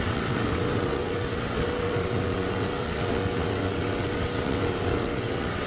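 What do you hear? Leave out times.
GMK RECO130 dry all-in-one waste-wire chopping machine running steadily as wire is fed in: a continuous mechanical drone of motors and blower with several steady tones.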